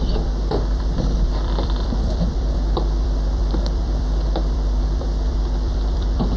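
A handful of light, scattered clicks and taps from small hand tools working on a phone circuit board, the sharpest about half a second in, over a steady low hum.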